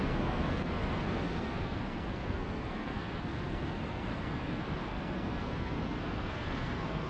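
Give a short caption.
Steady rushing roar of the Vøringsfossen waterfall plunging into the gorge below.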